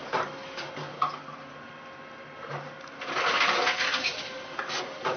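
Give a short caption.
Tomra T-63 reverse vending machine taking in an empty plastic bottle: a few clicks and knocks as the bottle is pushed into the round intake.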